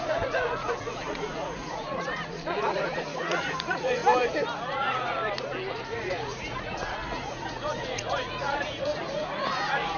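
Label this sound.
people talking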